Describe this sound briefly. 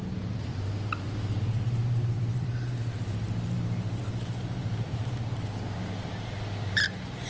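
Rainbow lorikeet hissing in a threat display.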